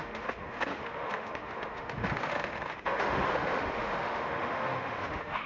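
Footsteps on a paved pavement with street noise, heard from a camera worn by the walker: a steady hiss with small irregular clicks and knocks.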